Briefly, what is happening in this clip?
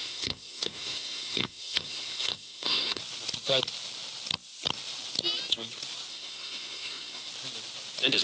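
Paranormal Systems MiniBox Plus AM ghost box sweeping the radio band.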